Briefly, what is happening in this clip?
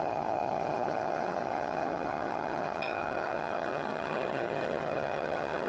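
Jerusalem Light Rail Alstom Citadis tram rolling on its rails as it approaches and passes close by, a steady running noise.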